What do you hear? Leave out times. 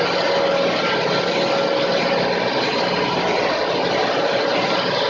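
Ship's engine room machinery running: a steady, unbroken mechanical din with a few faint steady tones humming through it.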